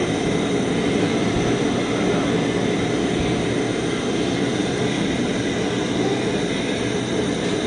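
Gas stove burner running steadily under an aluminium pot of milky chai at a rolling, frothing boil.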